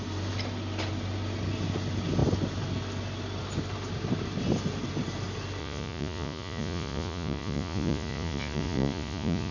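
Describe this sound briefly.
Caterpillar mini excavator's diesel engine running under load as the machine climbs on its tracks up a steep dirt ramp out of a deep pit. A steady low engine hum runs underneath, with repeated irregular bursts of louder noise as it works its way up.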